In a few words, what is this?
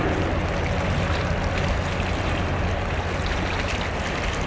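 ship engine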